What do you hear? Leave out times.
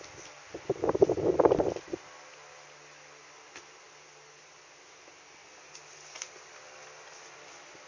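Steady low whir of a running fan.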